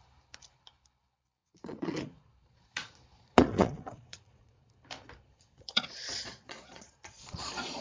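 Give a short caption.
Handling noise close to a phone's microphone: rustling and light bumps.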